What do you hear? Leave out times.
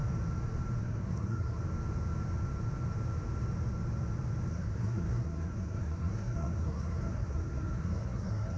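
Steady cabin noise inside a Boeing 777-236ER on its descent to land.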